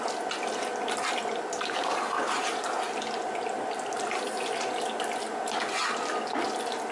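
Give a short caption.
A slotted spoon stirring thick, cheesy shell pasta in a pot, with scattered scrapes, clicks and soft squelches, over a steady rushing hiss and a faint hum.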